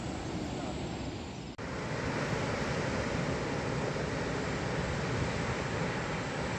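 Water pouring from the spillway gates of a concrete hydroelectric dam into the gorge below: a steady, even rush, broken by a brief dropout about one and a half seconds in.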